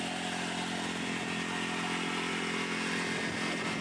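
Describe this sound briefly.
A few scattered knocks and clatters of plastic harvest crates being handled.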